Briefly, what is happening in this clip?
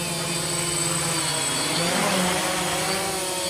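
Quadcopter drone's rotors buzzing in flight.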